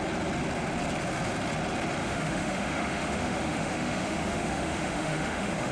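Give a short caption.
Sikorsky UH-60 Black Hawk helicopter running on the ground with its rotors turning: steady turbine whine and rotor noise, unchanging in loudness.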